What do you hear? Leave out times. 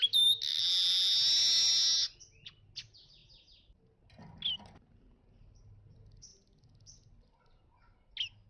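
Male manyar kepala emas (golden-headed weaver) singing in three bouts. Each bout is a rapid high chatter of trills that ends in a long hissing buzz, with a few short single chirps in the pauses between.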